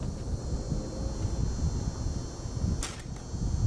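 A homemade hickory-and-bamboo laminated bow is shot once, about three seconds in. The string is released with a single sharp snap as a light arrow leaves the bow.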